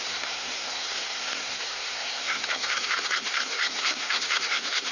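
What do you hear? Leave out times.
A two-handled fleshing tool scraping a wet, egg-tanned deer hide on a fleshing beam to break up and work off the leftover dermis. The strokes come in quick, repeated runs, easing off a couple of times along the way.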